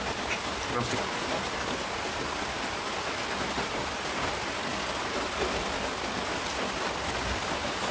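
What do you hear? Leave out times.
Steady rain falling, an even hiss throughout.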